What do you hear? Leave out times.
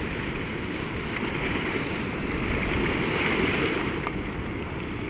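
Shallow surf washing and churning right around a microphone held at water level, with a Staffordshire bull terrier splashing through the foam. Wind buffets the microphone.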